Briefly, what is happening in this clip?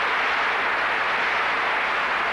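A large audience in a big hall applauding, a steady dense sound of many hands clapping.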